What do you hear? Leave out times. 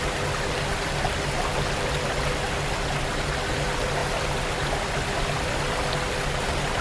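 Steady rain noise, the masking track of a subliminal audio, with a few faint steady low tones running under it.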